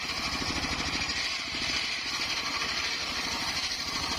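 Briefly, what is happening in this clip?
Homemade engine-driven circular saw bench ripping a large acacia log into boards: the engine runs steadily under load while the spinning blade cuts the wood. The sound changes several times between a deeper, heavier run and a higher, hissier one as the blade goes in and out of the wood.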